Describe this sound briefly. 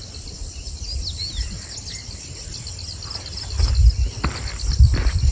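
Insects, crickets among them, trilling steadily in the grass, a fast high pulsing chorus.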